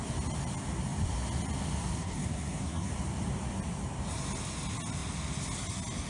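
Hot air balloon propane burners firing: a steady hissing rush over a low rumble, growing brighter about four seconds in.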